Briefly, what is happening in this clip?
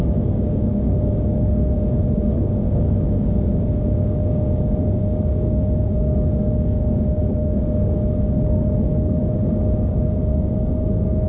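Cabin noise inside an Embraer E175 on descent: a steady rush of air and low rumble from the GE CF34 turbofans.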